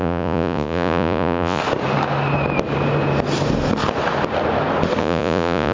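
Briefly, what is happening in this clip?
Many fireworks going off at once all around: a continuous din of firecracker bangs and rocket bursts, with short high whistles now and then.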